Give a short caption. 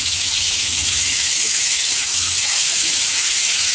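Prawns frying in hot refined oil in a metal kadai: a steady sizzle.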